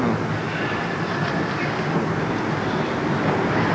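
Steady outdoor street ambience on a location film soundtrack: a constant low rumble and hiss with no distinct events.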